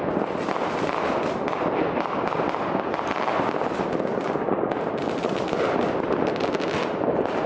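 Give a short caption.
Many fireworks and firecrackers going off all over a city at once, heard from a distance: countless bangs and crackles overlapping into one unbroken din, with sharper cracks standing out throughout.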